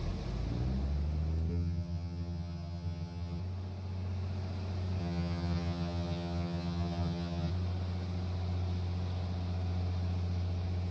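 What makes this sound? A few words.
train engine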